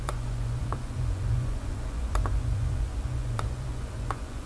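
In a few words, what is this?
computer keyboard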